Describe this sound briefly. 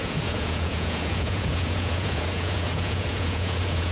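Heavy rain drumming on a car's roof and windscreen, heard from inside the moving car, over a steady low drone of engine and road noise.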